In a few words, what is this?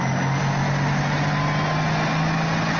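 tank engine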